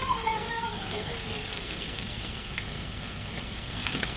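Meat sizzling steadily on a hot gas grill and in a frying pan on its side burner. A short falling pitched call sounds at the start, and a few sharp clicks come near the end.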